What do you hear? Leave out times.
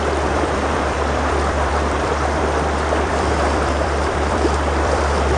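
River water rushing steadily over a shallow riffle, with a steady low rumble underneath.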